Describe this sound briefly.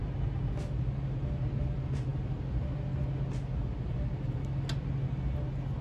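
A steady low mechanical hum that does not change, with a few faint clicks scattered through it.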